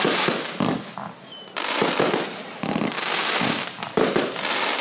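Fireworks launching and bursting close by: a run of sharp bangs over dense crackling. It thins out briefly about a second in, then the crackling picks up again with loud reports near the end.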